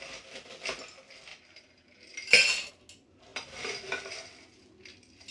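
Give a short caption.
Ice cubes being put into a cocktail shaker, clattering and clinking in about six separate bursts.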